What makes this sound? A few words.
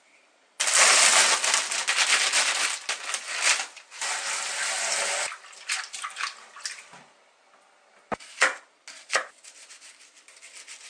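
running water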